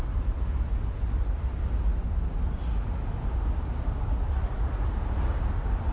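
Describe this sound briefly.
Steady low rumble of wind buffeting the camera's microphone, mixed with the hiss of street traffic.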